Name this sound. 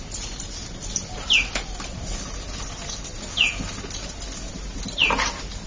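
bird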